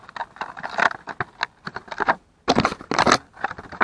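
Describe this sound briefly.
Clear plastic packaging box being handled and opened: irregular crackles, scrapes and clicks of the plastic shell and its cardboard insert.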